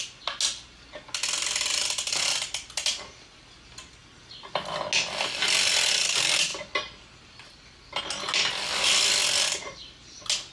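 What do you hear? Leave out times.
Hand-cranked circular sock machine knitting rounds.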